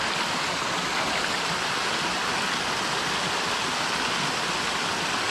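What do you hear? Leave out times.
Shallow mountain stream running over rocks.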